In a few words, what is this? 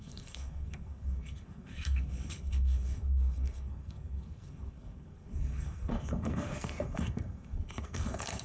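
paper handling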